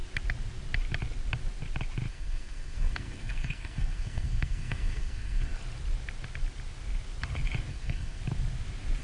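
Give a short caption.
Wind buffeting the microphone with water lapping, under scattered light clicks and patches of whirring from a Daiwa Laguna LT 2500 spinning reel as a jig is wound in.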